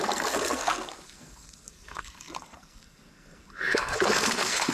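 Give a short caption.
A big hooked bowfin thrashing and splashing at the water's surface.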